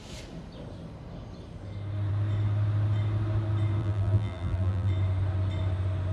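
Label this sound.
diesel locomotive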